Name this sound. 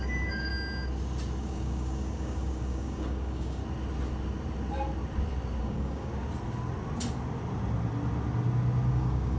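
diesel railcar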